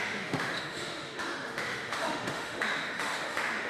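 Table tennis balls clicking on bats and tables in an irregular string of sharp ticks, about one every half second, over steady sports-hall background noise, with several tables in play at once.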